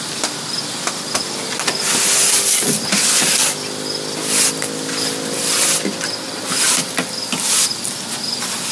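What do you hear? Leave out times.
Insects in the yard.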